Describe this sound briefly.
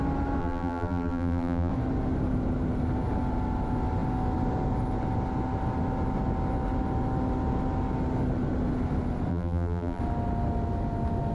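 Suzuki GSX-R 750's inline four-cylinder engine running at steady cruising revs at highway speed, with wind rushing past the camera.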